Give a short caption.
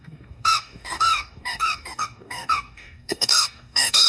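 A dog biting a squeaky toy.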